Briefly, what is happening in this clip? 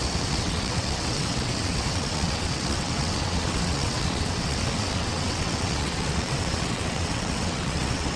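River waterfall: water pouring in a steady rush, an even noise with no pauses.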